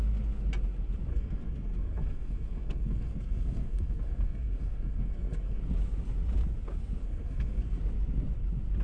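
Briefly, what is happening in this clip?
Car driving along a rutted dirt track: steady low engine and road rumble, with a few short knocks as the wheels go over the ruts.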